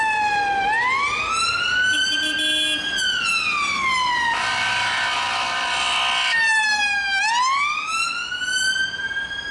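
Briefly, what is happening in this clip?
UK police car siren on a wail, rising and falling slowly.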